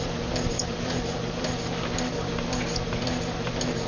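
Electric sewing machine sewing slowly, its needle stitching through a sheet of paper: a steady motor hum with light, even clicking about twice a second.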